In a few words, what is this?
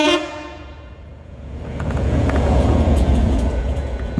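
diesel locomotive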